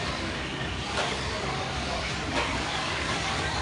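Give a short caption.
Brushless electric 1/10 stadium trucks running on an indoor dirt track: a steady hiss of motors and tyres in a large hall. Three sharp clacks cut through.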